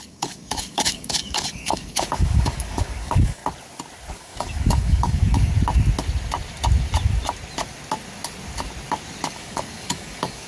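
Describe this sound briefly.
Wooden pestle pounding chillies and garlic in a wooden mortar.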